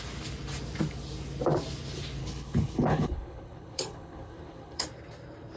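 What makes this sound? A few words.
handling noise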